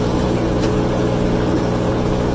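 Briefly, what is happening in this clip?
Steady hum of a Tetra Whisper 30-60 diaphragm aquarium air pump, with air bubbling up through the water from a sponge filter.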